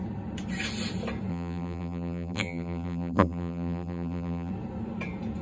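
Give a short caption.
Steady low hum of workshop background noise.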